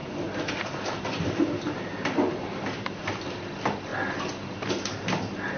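Scattered light clicks and rustles of masking tape and paper being handled and pressed into place, with a couple of faint brief squeaks.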